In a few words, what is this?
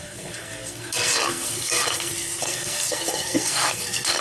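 rooster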